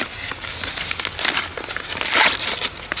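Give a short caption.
Crinkling and rustling as a paper user guide is pulled out of a folding camping chair's side pocket, in several short bursts.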